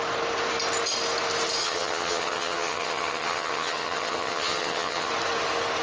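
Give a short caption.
A truck's engine running steadily with a constant hum, and a few sharp metallic clinks and knocks scattered through it as palletised loads are handled on the flatbed.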